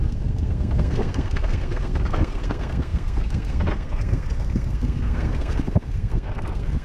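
Mountain bike riding fast down a dry dirt trail, heard from a helmet-mounted camera: a steady low rumble of wind and tyres on dirt with irregular knocks and rattles as the bike goes over bumps.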